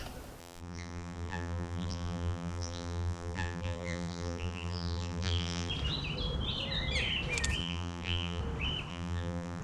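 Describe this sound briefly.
Small birds singing, a busy run of short chirps and slurred whistles, with a few sharp clicks scattered through and a steady low rumble underneath.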